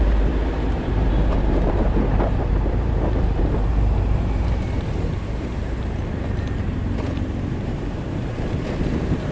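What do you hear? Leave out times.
Honda Beat scooter riding through city traffic: wind buffeting the handlebar-mounted microphone over the scooter's engine and road noise.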